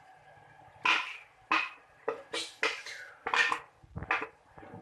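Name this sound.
wok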